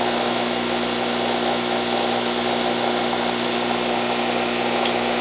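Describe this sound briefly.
Steady electrical hum of an aquarium air pump feeding the tank's air stone.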